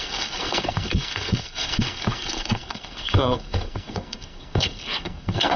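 Scattered sharp knocks and clicks of hand tools being picked up and set against the roof flashing, the loudest two near the end, with a brief murmured voice about halfway through.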